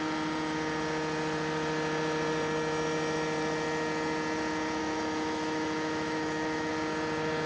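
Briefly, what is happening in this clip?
Petrol-engined Vario Bell 212 radio-controlled scale helicopter flying.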